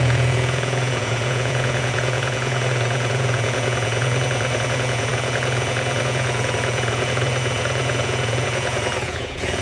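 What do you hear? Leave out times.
Electric hand mixer with twin beaters running steadily as it beats a thick cake batter.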